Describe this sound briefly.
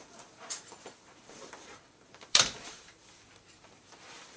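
A person moving about in a small room: rustling and a few knocks.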